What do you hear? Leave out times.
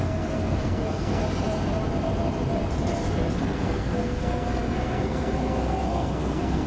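Interior of a city bus on the move: a steady low engine drone with a whine that slowly rises and falls in pitch as the bus speeds up and slows.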